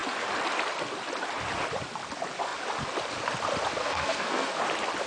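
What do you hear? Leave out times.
Lake water lapping and splashing: a steady soft wash of small waves.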